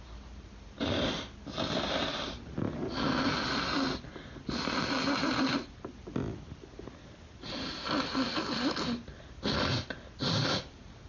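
A person blowing their nose hard, again and again: a string of long blows through the first half, another a couple of seconds later, then two short, sharp, loudest blows near the end.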